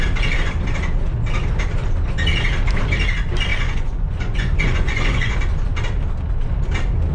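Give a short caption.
A bus driving along a road.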